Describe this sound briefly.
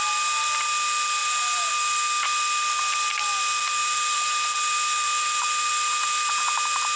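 Steady whine and hiss of a small solder-smoke extraction fan.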